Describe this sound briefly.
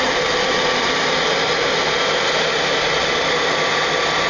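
CNC machine running while its laser diode engraves wood: a steady whir of motor and fan noise with several constant whining tones.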